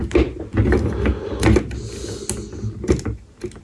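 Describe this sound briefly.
Irregular small clicks and taps as a Super Robot Chogokin GaoGaiGar figure's swappable hand is worked onto its wrist peg, a tight fit.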